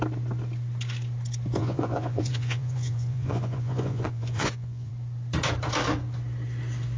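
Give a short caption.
Irregular metallic clicks, clinks and rattles of a screwdriver, small case screws and a metal drive bracket as a hard drive is mounted in a Power Macintosh 7500's lower drive bay. A steady low hum runs underneath.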